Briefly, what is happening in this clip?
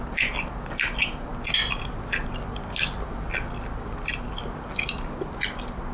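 A person chewing a soup dumpling (xiao long bao) with the mouth closed.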